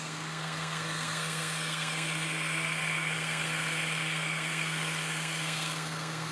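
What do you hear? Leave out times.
Lathe running steadily with a constant hum, while emery cloth held against the spinning steel ball of a tie rod end gives a hiss that swells and eases as the pressure changes.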